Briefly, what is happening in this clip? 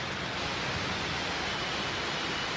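Steady, even rushing hiss.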